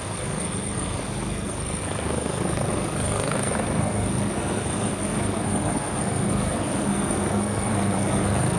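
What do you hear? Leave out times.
Rescue helicopter approaching and hovering close by.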